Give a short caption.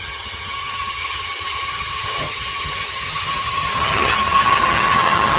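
Bombardier AGC regional multiple-unit train pulling out and running past at close range.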